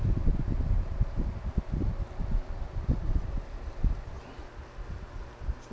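Handling noise on a hand-held Nintendo 3DS XL's built-in microphone: an irregular low rumbling with soft knocks as the device is moved and cards are shuffled in the hand.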